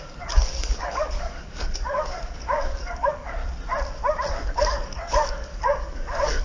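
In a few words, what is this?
dog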